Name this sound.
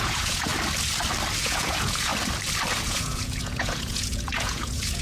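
water splashing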